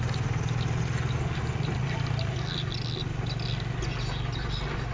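MAN TGS 40.440 6x6 heavy-haul truck's diesel engine pulling away under load, its low drone fading over the first second or two and then carrying on faintly. Short high chirps sound through the middle.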